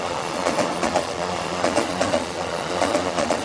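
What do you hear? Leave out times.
JR East Yamanote Line E235-series electric train passing over a level crossing, its wheels clacking in a steady rhythm over the rail joints, under the level-crossing bell's steady ringing.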